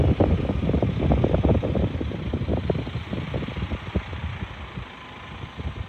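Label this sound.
wind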